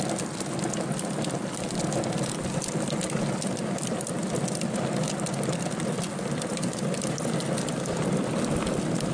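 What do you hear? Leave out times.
Fireplace fire crackling, with frequent small pops and a few louder snaps over a steady low rush of flame.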